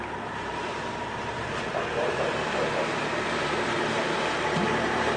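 RNLI rigid inflatable lifeboat's engines running close by, the noise rising about two seconds in as the boat starts to power up and churn the water.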